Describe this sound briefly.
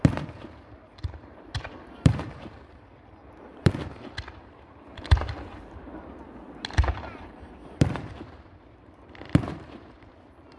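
Fireworks display.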